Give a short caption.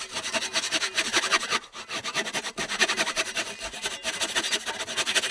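A Japanese pull saw cutting across a square softwood beam.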